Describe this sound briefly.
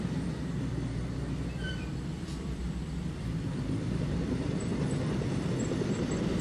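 Heavy earthmoving machine's diesel engine running steadily.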